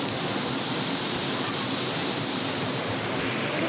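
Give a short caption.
Waterfall pouring down a rock face into a shallow stony pool: a loud, steady rush of falling water.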